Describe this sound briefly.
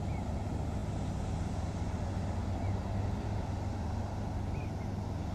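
Steady low rumble and hiss of wind on the microphone, with a few faint short chirps.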